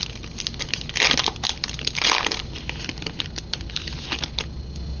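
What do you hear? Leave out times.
Wrapper of a 2011-12 NBA Hoops trading-card pack crinkling and tearing as it is ripped open.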